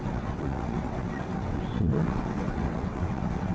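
Steady low background hiss and hum of a desk microphone, with one short low voice sound, a mumbled syllable, a little over one and a half seconds in.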